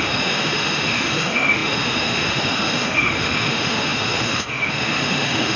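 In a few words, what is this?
insects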